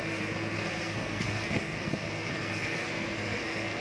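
Outrigger boat's engine running at a steady cruise, a constant low drone.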